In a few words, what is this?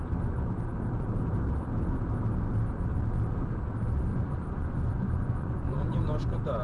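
car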